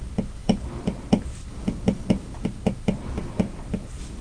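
Apple Pencil tip tapping faintly on the iPad's glass screen, about three or four light taps a second, as short repeated strokes are drawn.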